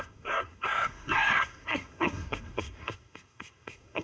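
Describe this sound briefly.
Young Shih Tzu puppy whimpering in rapid runs of short, high-pitched cries that bend up and down. There are two bouts.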